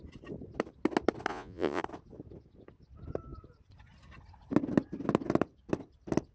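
Mallet tapping ceramic floor tiles down into fresh mortar: quick series of knocks in two bursts, one about a second in and a louder one near the end.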